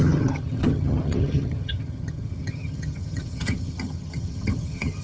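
Champagne being poured from the bottle into enamel camp mugs: quiet, with a sharp click about half a second in, then scattered faint ticks and small pops over a low steady hum.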